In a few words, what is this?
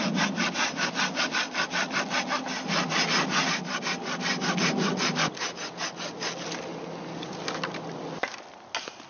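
hand saw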